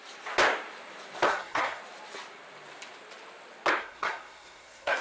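Heavy cleaver chopping into a tuna on a cutting table: six hard chops, mostly in quick pairs, with a pause of about two seconds in the middle.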